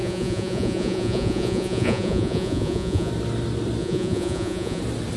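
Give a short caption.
Hydraulic scrap metal baler running steadily with a low hum while its ram pushes a compressed copper-scrap bale out through the discharge door.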